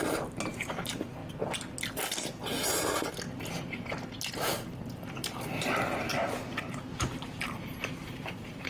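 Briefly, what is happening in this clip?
A person eating spicy chewy instant noodles close to the microphone: wet chewing with many sharp smacks and clicks, and several longer slurps of noodles.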